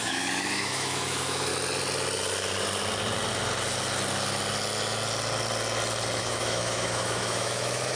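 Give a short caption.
Tracked CVR(T) Spartan armoured vehicle's engine idling steadily.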